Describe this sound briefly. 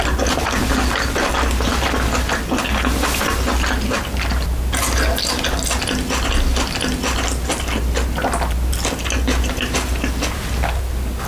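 Close-miked wet chewing and slurping of saucy noodles (ramen and glass noodles in a thick, spicy rose-sauce braised chicken), a dense run of small wet smacks and clicks over a steady low hum.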